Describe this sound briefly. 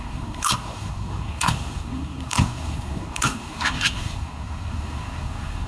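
Thick glossy slime worked by hand, pressed and stretched, giving sharp sticky pops and clicks at irregular intervals.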